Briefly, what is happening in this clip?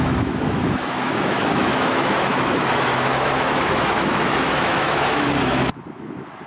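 City street traffic noise heard in several short cuts.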